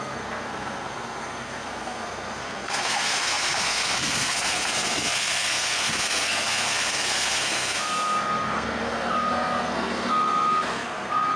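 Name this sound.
wheel loader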